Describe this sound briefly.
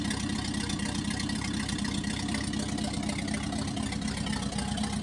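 Packard 356 marine straight-eight engine, freshly rebuilt, idling steadily.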